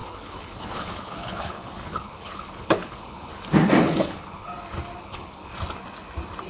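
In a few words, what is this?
blender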